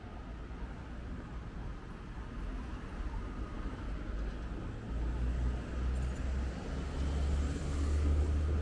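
Road traffic: a vehicle's low engine rumble grows louder over the second half and is loudest just before the end.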